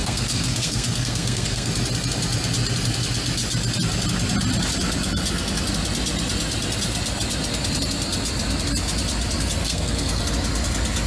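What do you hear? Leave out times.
General Electric B36-7 diesel locomotive running at low speed as it moves flatcars over a grade crossing.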